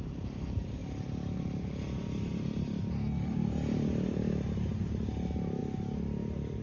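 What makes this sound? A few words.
road traffic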